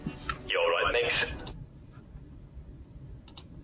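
A short burst of voice about a second in, then near-silent room tone with a few faint clicks while the film's playback is paused.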